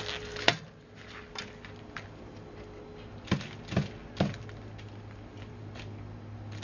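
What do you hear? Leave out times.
Young peacock pecking at its food.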